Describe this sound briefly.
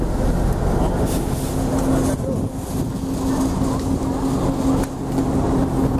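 Bus engine idling with a steady low hum and rumble.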